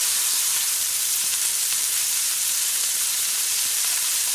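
Sliced okra sizzling steadily as it is dropped into hot oil in a stainless steel pan, with a short sharper sound near the end.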